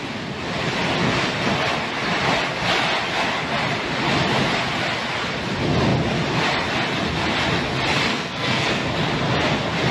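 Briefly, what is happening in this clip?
Typhoon winds gusting hard with driving rain, buffeting the microphone in a steady, noisy rush that swells and eases with the gusts.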